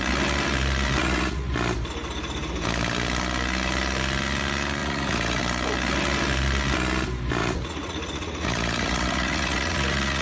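Tractor engine running steadily, dipping briefly about a second in and again about seven seconds in.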